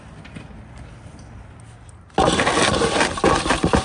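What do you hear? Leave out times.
A metal shovel scooping lumps of charcoal embers out of a metal basin.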